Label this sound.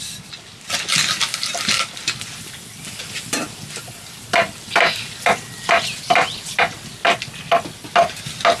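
pot scrubbing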